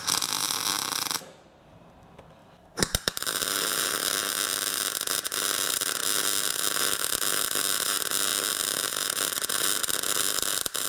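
MIG welder arcing on steel: a short tack of about a second, then after a pause a couple of sputtering starts and a long steady crackling bead of about eight seconds, joining steel angle to the 6 mm plate of a truck's new rear floor.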